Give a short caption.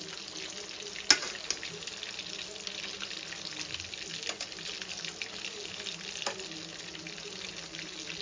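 Chicken masala gravy simmering on a low flame in a pot, a steady sizzle with small crackling pops.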